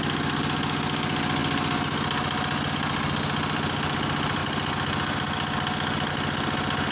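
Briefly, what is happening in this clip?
Mini screw press for crude palm oil running steadily under load, its drive, gearing and turning screw making a loud, even mechanical noise that does not change.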